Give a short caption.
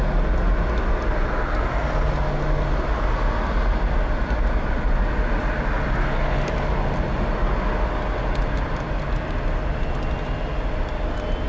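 Airbus A320-family airliner's twin jet engines at takeoff thrust, a steady low rumble that slowly fades as the jet rolls away down the runway and climbs out.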